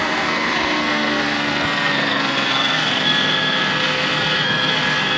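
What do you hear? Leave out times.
An engine running steadily.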